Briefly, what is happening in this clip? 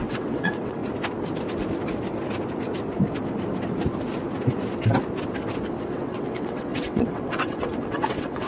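Light scraping and tapping of a hand trowel against a plastic stencil sheet on a wall.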